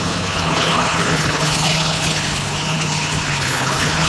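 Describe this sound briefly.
An engine running steadily, its pitch dipping and rising a few times as the revs change.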